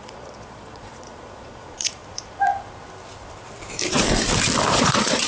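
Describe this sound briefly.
Sulphur-crested cockatoo flapping its wings hard over a plastic seed tray.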